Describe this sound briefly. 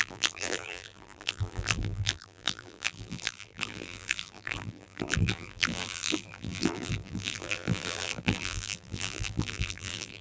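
Close-up eating sounds from a person chewing rice with fried fish and pork eaten by hand: steady chewing, lip smacking and many short wet clicks.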